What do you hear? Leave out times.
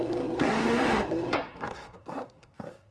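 A few faint taps.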